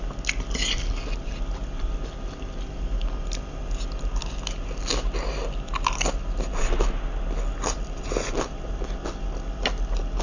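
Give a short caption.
Close-miked chewing and crunching of mouthfuls of asinan sayur, crisp fresh raw vegetables such as cabbage and lettuce in peanut sauce, with wet crunches all through.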